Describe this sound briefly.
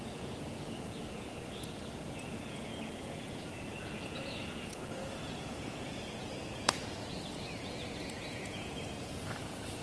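Outdoor woodland ambience: birds chirping intermittently over a steady background hiss.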